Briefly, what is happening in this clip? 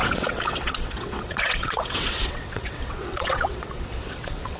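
Water splashing in shallow water as a large catfish is gripped and handled there, in several bursts.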